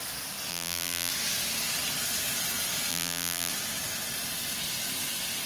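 Tomatoes frying in oil in a pan, a steady sizzling hiss, with one short click just after the start.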